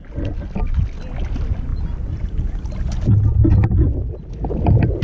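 Wind rumbling on the microphone, with light water splashes and knocks as a landing net is dipped into the lake shallows to scoop up a hooked trout. The loudest splash comes about three seconds in.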